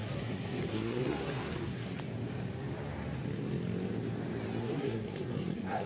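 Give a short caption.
Motorcycle engines running and revving in bursts, with a crowd's voices mixed in.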